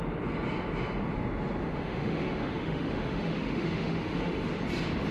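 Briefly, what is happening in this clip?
Inside an R160 subway car running through a tunnel.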